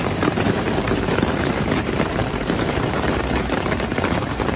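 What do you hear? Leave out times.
Heavy downpour pouring onto wet pavement and puddles: a dense, steady hiss of rain with no let-up.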